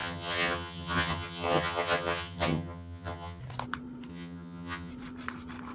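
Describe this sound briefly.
Clear plastic vacuum-seal bag crinkling and rustling in two spells of bursts as hands handle it and open it, with a faint steady hum underneath.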